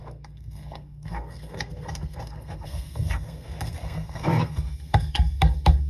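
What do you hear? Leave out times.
Kitchen cooking sounds.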